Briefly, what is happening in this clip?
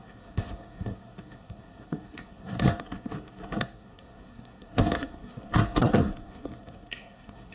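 Corrugated cardboard box being opened by hand: its sealed flaps are pried, rubbed and scraped apart in irregular bursts of short scrapes and clicks, with quiet pauses between.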